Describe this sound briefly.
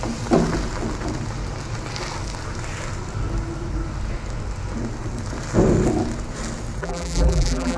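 Kulcha sizzling on a hot iron tawa in oil, a steady hiss.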